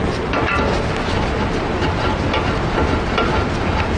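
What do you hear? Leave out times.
Occasional sharp metallic clicks and knocks as a Toyota Camry front brake caliper is handled and worked loose from its pads and mounting bracket, with quiet handling in between.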